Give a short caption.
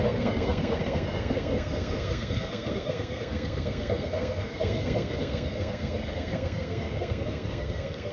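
Freight train box wagons rolling past, their wheels clattering on the rails.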